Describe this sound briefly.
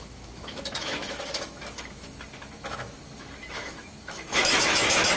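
Hydraulic breaker on a Volvo EC210D excavator hammering concrete in bursts of rapid blows.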